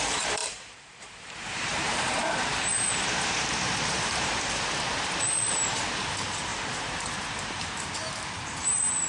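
A sharp knock just under a second in, then a steady rushing rumble from the zip wire's trolley running along its cable, slowly fading, with a few faint, brief high squeaks.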